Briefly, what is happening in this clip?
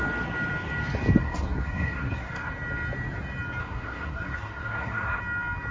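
Railway level-crossing warning bell ringing steadily with the crossing signals active, over a continuous low rumble.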